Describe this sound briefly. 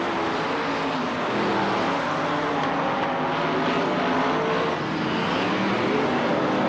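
Several late model stock cars' V8 engines racing at full throttle around the oval, their pitch rising and falling as the cars pass and back off for the turns.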